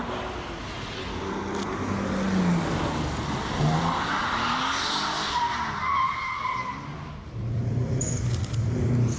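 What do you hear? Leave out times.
A car's engine repeatedly revving up and dropping back while its tyres skid on wet asphalt, as it is driven hard through a slippery cone course.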